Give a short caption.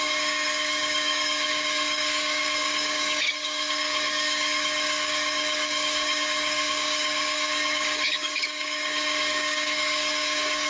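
Metal lathe turning a grade 5 titanium bar under coolant. The sound is a steady high-pitched whine of several tones.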